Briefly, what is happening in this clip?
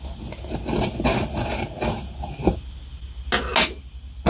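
Cast-iron parts of an antique meat grinder being handled and taken apart.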